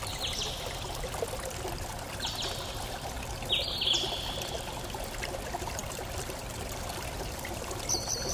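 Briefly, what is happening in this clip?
Steady low hiss with a few faint, short high-pitched chirps scattered through it.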